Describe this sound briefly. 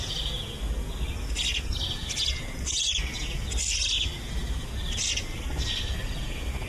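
Male house sparrow chirping.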